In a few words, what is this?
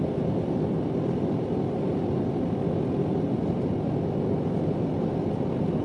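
forge burner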